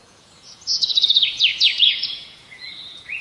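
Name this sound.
songbird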